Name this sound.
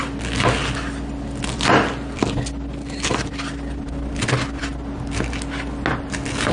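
kitchen knife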